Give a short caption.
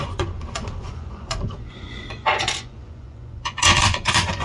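Light metallic clicks and scrapes of bolts, lock washers and a steel bracket being worked by hand against a metal antenna backing plate, as the bolts are turned hand tight.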